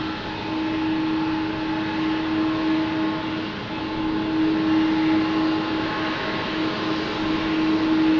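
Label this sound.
jet engine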